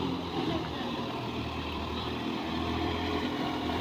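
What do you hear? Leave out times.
Wheat thresher machine running steadily at full work, a loud, even mechanical drone from its engine and threshing drum.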